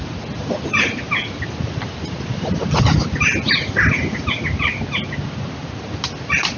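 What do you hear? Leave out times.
Small birds chirping in short, scattered calls.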